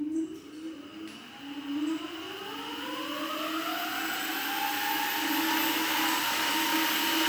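Electric scooter hub motor on a sine-wave controller spinning its wheel up at full throttle with no load: a whine that rises steadily in pitch for about five seconds, then levels off near top speed. A rushing noise from the spinning wheel grows louder throughout. The motor itself is quiet.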